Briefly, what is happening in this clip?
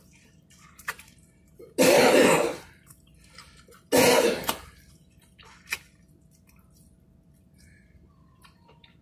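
Close-up mouth sounds of eating corn on the cob: sparse wet clicks and smacks of chewing.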